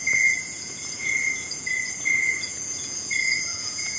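Night insects: a short chirp repeating about twice a second over a steady high-pitched drone.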